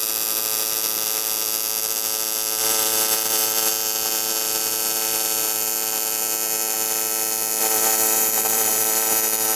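AC TIG welding arc on 2.5 mm aluminium, a steady buzz at the machine's 110 Hz AC frequency, holding unbroken while a bead is run.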